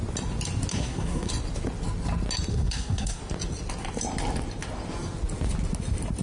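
Irregular metallic clicks and clinks of a hand tool on a small bolt as the lower timing-chain guide is fitted to the engine block, with low handling rumble underneath.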